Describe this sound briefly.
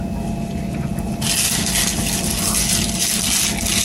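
Milk poured from a plastic jug into a ceramic mug.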